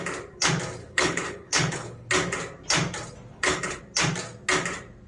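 Electric gear-shifter actuator on a trike's gearbox clacking over and over, about ten sharp double clicks evenly spaced roughly every half second, stopping about four and a half seconds in.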